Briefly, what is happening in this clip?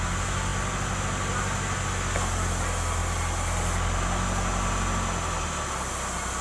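Sawmill band saw running steadily.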